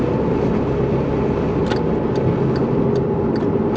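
Steady road and engine noise inside a moving car's cabin, with a low hum and a few faint clicks in the second half.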